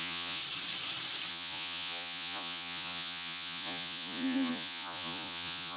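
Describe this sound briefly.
Chicken strips sizzling steadily in hot oil in a pan while a spatula stirs them.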